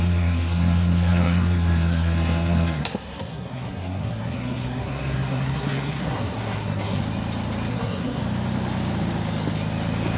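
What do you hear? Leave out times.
Jeep Wrangler JK Unlimited Rubicon rock-crawling in low gear.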